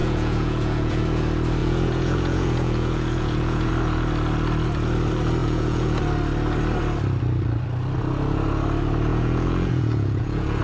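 ATV (quad bike) engine running under way with some clatter from the machine; the engine note eases off briefly about seven seconds in and again near ten seconds.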